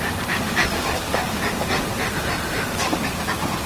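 A large dog panting in quick, faint, even breaths.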